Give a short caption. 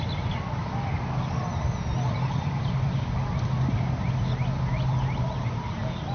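Birds chirping and calling.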